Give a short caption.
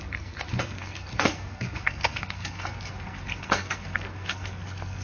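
German Shepherd chewing and gnawing a raw chicken leg quarter, with wet crunches and sharp cracks at irregular moments.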